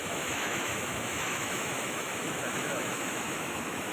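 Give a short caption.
Muddy floodwater rushing and churning through a concrete dam channel: a loud, steady rush of white water.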